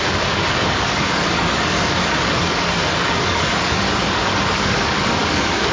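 Steady rushing noise of a fast-flowing mountain stream, even and unbroken.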